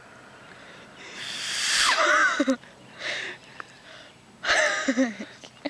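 Breath blown hard through a blade of grass held between the thumbs, making three breathy rushes of air rather than a clean whistle. The longest builds up about one and a half seconds in, and the first and last end in a short wavering squeak.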